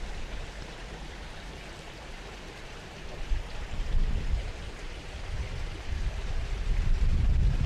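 Small garden waterfall splashing into a koi pond, a steady rushing hiss, with wind buffeting the microphone in low rumbling gusts that grow stronger near the end.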